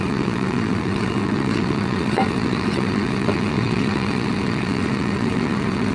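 An engine running steadily at idle, a constant low drone, with one sharp knock about two and a half seconds in.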